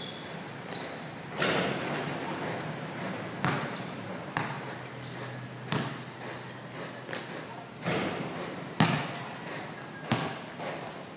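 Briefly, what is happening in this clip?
Basketball being dribbled on a concrete court.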